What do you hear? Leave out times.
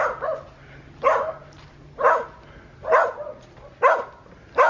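Dog barking at a passer-by.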